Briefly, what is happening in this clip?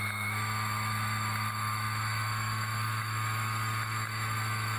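RC model airplane's engine running steadily at one throttle setting in flight, heard close up from on board the plane, with rushing air noise over it.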